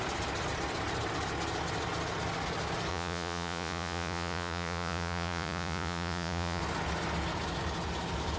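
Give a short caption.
Caterpillar C15 inline-six diesel in a 2005 Peterbilt 379 idling steadily, warm but not yet at full operating temperature.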